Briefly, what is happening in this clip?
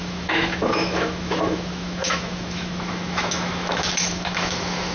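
Metal mounting brackets on the back of a TV clinking and knocking against a metal mobile TV stand as the TV is hooked onto it. Irregular short, sharp clicks and clinks.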